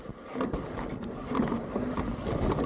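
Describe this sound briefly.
Mountain bike riding down a dirt trail.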